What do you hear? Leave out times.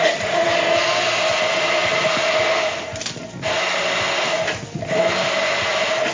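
Electric kitchen blender motor running in pulses.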